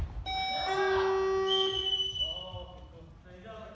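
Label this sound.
basketball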